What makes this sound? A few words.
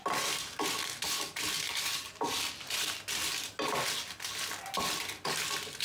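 stirring pan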